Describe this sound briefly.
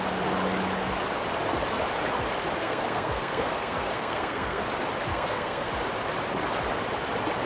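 Steady rush of a shallow river flowing over a gravel bed.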